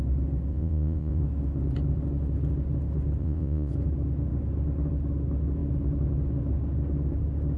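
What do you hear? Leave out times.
Steady engine and road rumble heard from inside the cabin of a 2001 Saab 9-5 Aero on the move, its 2.3-litre turbocharged four-cylinder running under way.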